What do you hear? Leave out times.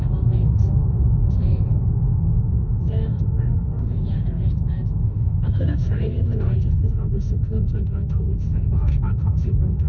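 Steady low rumble of car road and engine noise heard from inside the cabin while driving, with voices talking over it.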